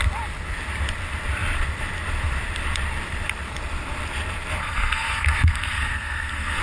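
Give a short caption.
Skis or snowboard sliding and turning through powder snow, a steady hiss that rises and falls with the turns.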